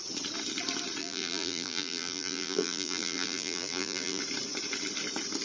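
Spring water pouring steadily from a pipe spout and splashing onto rock, with one faint click about halfway through.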